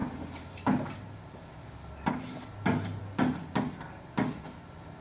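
About seven sharp, irregularly spaced taps of something hard on a hard surface, over a low steady hum.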